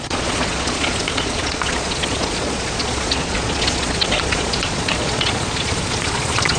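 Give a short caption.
Hot oil sizzling and crackling in a wok as fritters deep-fry.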